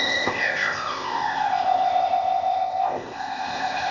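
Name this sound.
lathe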